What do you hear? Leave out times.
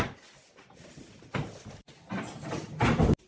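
Irregular knocks and bangs of wooden kitchen cabinet carcasses and panels being handled and fitted, several of them sharp.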